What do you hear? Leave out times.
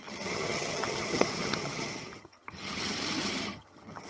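A car passing on the road.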